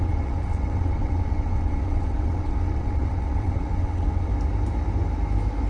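Steady low mechanical hum with a couple of faint steady tones over it, and a few soft clicks.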